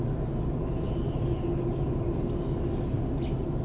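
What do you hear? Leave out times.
A steady, low machine hum with an unchanging pitch.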